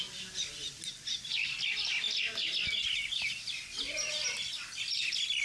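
Parakeets chirping and chattering: a dense run of rapid, high chirps that thickens from about a second in, with one lower call about three and a half seconds in.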